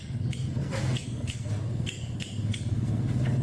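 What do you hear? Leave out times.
Socket wrench and hand tools clicking and knocking against metal in quick irregular runs as the carburetor is fastened onto a small 5 hp gasoline engine, over a steady low hum.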